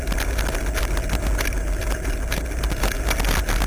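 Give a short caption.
Mountain bike riding over a dirt forest trail, heard through the bike-mounted camera.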